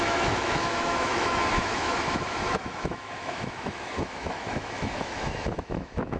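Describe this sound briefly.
Passenger train running, heard from an open coach window: rumble of wheels on the track and wind on the microphone.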